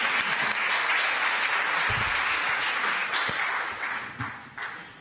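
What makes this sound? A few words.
audience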